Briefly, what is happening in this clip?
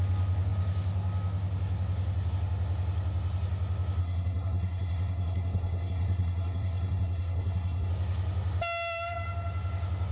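Diesel locomotive running at the head of a passenger train.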